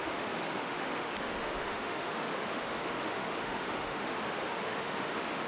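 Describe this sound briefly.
Rapids of a mountain stream rushing steadily, a constant even hiss of flowing water.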